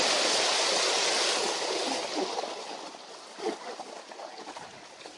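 A large volume of water gushing out of a plastic-lined pickup truck bed and pouring onto the grass, loud at first, then dying away to a thin trickle about two and a half seconds in.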